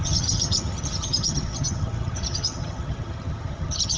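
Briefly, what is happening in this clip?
Outdoor bird recording: a few loud single honks early on.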